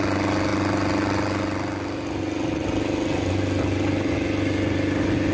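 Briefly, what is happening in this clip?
Small boat's engine running at a steady drone while under way, with the rush of its churning wake.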